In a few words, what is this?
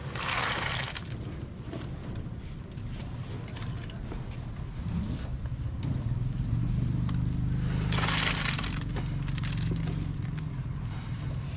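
concrete mixer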